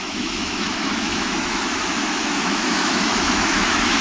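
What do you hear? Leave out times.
Sea surf breaking on a beach.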